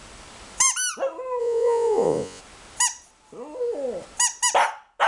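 Small shaggy dog 'singing': high short squealing yips, each followed by a drawn-out howl that slides down in pitch at its end, twice over, then a quick run of yips and two short rough barks before the sound cuts off suddenly.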